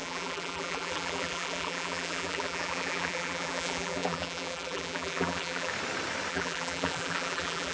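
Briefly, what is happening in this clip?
Crane truck's diesel engine running steadily at low speed, heard from inside the cab, with a few light knocks.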